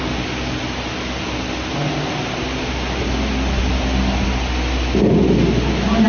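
Room noise: a steady low rumble under a noisy hiss, with faint distant voices. About five seconds in, a louder muffled burst breaks in.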